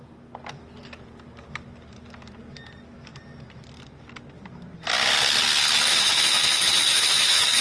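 Cordless electric ratchet on an extension, spinning a spark plug out of the engine's cylinder head: a steady motor whine starts suddenly about four and a half seconds in and runs on. Before it, a few light clicks of the tool and socket being handled.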